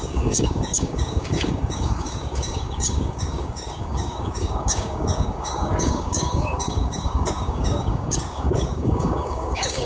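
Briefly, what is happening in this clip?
Prairie dog barking.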